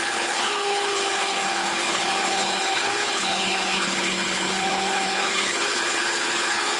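A table-mounted router and a shop vacuum running together with a steady whine, as a square wooden board is fed along the fence past the bit and the vacuum pulls dust through the fence port.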